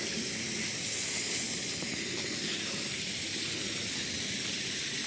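Steady, even hiss of outdoor background noise with no distinct events, and a faint thin high tone running through it.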